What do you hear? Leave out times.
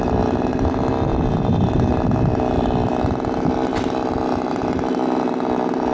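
Two-stroke chainsaw idling steadily at a constant pitch, not cutting.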